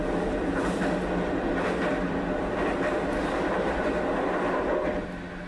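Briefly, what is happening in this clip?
Running sound of a Meitetsu 1030 series limited-express electric train, heard from the deck inside the car: wheels on rail and running gear taken from the 7500 series Panorama Car, with a steady hum under the rumble.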